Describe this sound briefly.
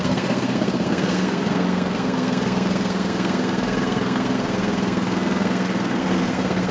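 Mountfield SV150 lawnmower engine running steadily at idle while its idle speed is set at the carburettor.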